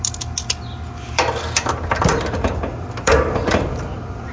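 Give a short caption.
Socket wrench on an extension working the small, stiff nut of an AC capacitor's mounting bracket, giving irregular metallic clicks and knocks.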